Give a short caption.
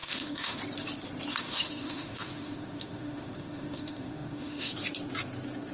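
Thick slime being kneaded and squeezed by hand, giving a run of rapid crackling pops and clicks.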